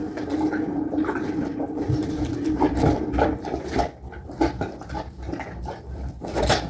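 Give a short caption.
Saddle and tack being handled on a horse's back: scattered rustles and light clicks and knocks of leather and metal fittings.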